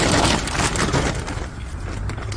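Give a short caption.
Plastic feed sack rustling and crinkling in bursts as harvested radishes are loaded into it by hand, with a few faint bird chirps.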